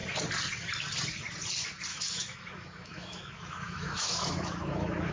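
Dry fallen leaves rustling and crackling in short bursts as monkeys shift about in the leaf litter, the loudest burst about three and a half seconds in, over a steady low hum.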